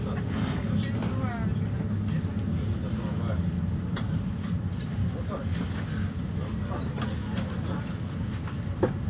Szklarska Poręba, Poland - (896) Train ride
Binaural recording of a train ride from Szklarska Poręba Huta -> Szklarska Poręba Górna.
Recorded with DPA 4560 on Sound Devices MixPre-6 II.
17 February 2022, 14:15